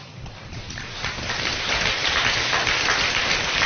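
Audience applauding: a dense patter of many hands clapping that swells in over the first second and then holds steady.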